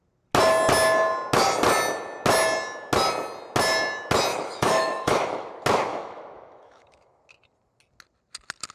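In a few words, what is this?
pistol shots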